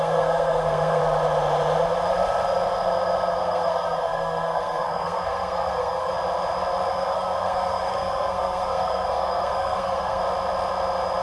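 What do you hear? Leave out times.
Electric motors and propellers of a small camera drone, heard from its onboard camera as a loud, steady whirring buzz with several held tones.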